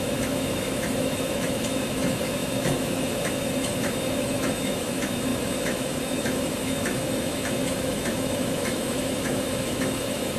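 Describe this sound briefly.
3.5-inch floppy drive formatting a 720K diskette: the head steps track by track in regular clicks over a steady hum.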